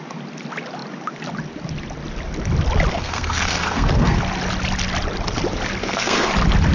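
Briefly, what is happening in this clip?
Water sloshing and lapping around a wakeboarder waiting in the lake.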